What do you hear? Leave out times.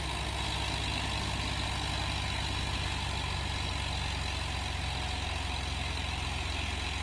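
Swaraj tractor's diesel engine running under load as it pushes soil.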